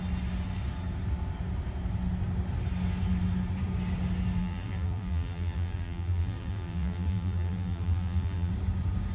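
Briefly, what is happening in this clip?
Norfolk Southern diesel-electric locomotive running with a deep steady rumble at the head of a coal train.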